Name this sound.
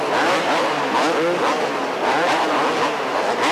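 motorcycles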